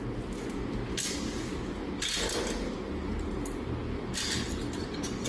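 Steel surgical instruments being handled, giving four short clicks or scrapes, the loudest about two seconds in. A low steady hum runs underneath.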